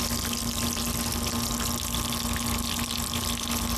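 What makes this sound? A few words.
watering can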